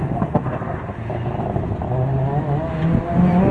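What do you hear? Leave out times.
Turbocharged four-cylinder World Rally Car engines passing one after another at speed.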